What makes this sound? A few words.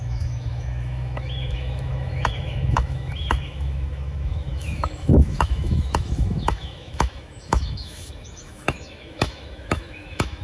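axe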